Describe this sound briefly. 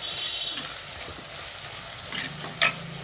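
Sliced onions, green chillies and curry leaves sizzling in hot oil in a black chatti while a steel spoon stirs them.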